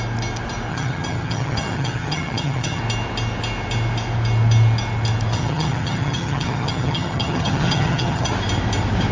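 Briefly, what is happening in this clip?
MBTA commuter rail train approaching with its cab car leading and the diesel locomotive pushing at the rear.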